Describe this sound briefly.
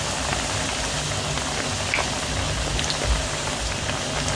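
Breaded chicken-and-cheese croquettes deep-frying in hot oil: a steady sizzle with scattered pops.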